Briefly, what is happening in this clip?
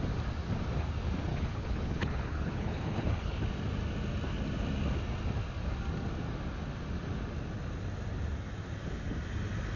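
Wind rushing over the microphone of a camera riding along on a bicycle, mixed with the steady noise of city road traffic.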